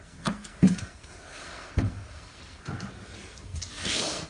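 A few light knocks and clicks from handling flat-pack furniture panels and fittings, the sharpest about a second in, with a short rustle near the end.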